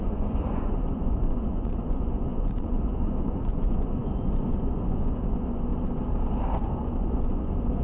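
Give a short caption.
Steady low rumble of road and engine noise from a car driving along a city street, heard inside the car's cabin.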